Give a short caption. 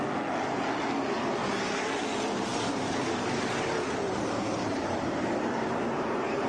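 Winged sprint cars' V8 engines racing on a dirt oval, several engines running hard at once with their pitch rising and falling as the cars lap.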